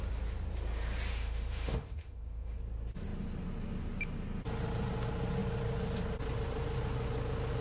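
Delivery step van's engine running at idle: a steady low hum that gains a steady whining tone about halfway through.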